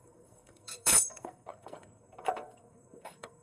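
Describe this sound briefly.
Knocks and clicks of tools being handled.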